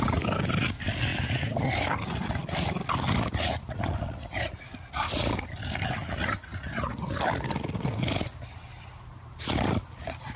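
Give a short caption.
Two English bulldogs growling as they play-tug a large ball, with frequent knocks and scuffs from the ball.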